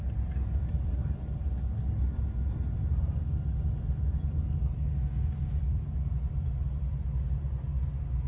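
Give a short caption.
Tour bus engine running as the bus drives along.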